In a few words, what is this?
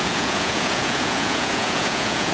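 floodwater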